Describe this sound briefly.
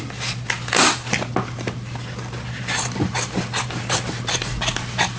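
Angled bandage scissors snipping through the cloth stockinette and padding of a leg cast as it is removed.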